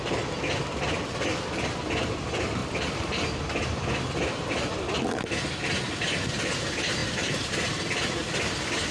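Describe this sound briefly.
A fishing boat's engine running steadily.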